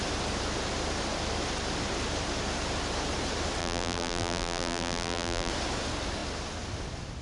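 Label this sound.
river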